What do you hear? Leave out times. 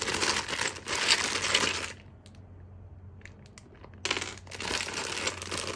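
Thin clear plastic bag crinkling as hands squeeze and unwrap the bags of backgammon checkers.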